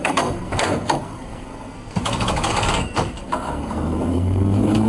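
Historic tram's controller handle clicking through its notches, then a burst of rapid rattling. About four seconds in, the traction motors start humming, rising slightly in pitch as the tram picks up speed.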